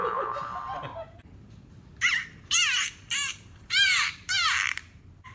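Dolphin whistles and chirps played through a phone's speaker from an animal-sounds app: five short bursts of rapid, high-pitched arching chirps, starting about two seconds in.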